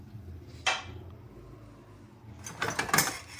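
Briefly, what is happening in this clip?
Steel pots, lids and kitchen utensils clinking and knocking together as they are handled in a cardboard carton: a few separate clinks.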